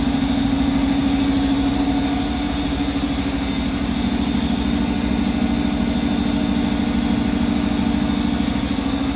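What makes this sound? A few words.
machine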